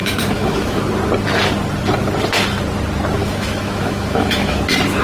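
A few light clicks and knocks with soft scuffing from the camera being handled and turned around, over a faint steady low hum.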